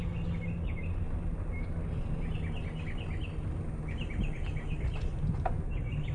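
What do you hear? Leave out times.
Steady wind rumble on the camera's microphone while riding.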